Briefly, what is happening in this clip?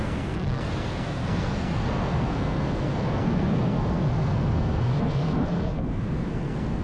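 Rushing wind of wingsuit flight at around 150 km/h blasting over the jumper's camera microphone.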